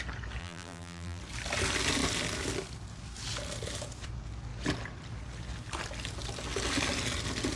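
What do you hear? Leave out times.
Sponges soaked in a sudsy mix of Pine-Sol, Murphy's Oil Soap, grated Irish Spring soap and baking soda being squeezed, soapy liquid streaming and trickling out.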